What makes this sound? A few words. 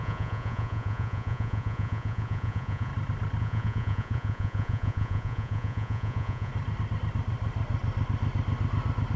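vehicle engine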